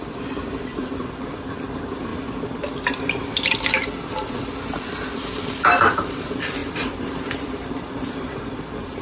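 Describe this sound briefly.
Milk poured cup by cup into a pan of sautéed grated carrots, with about half a dozen short knocks and splashes of the measuring cup against the pan, over a steady low hum.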